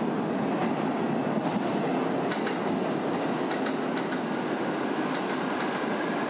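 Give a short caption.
R68 subway train running through the station at speed on the express track without stopping.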